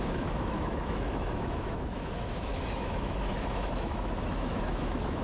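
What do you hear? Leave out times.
Freight train cars carrying waste containers rolling past at speed: a loud, steady rumble of steel wheels on rail with clickety-clack over the rail joints and a faint steady ringing tone.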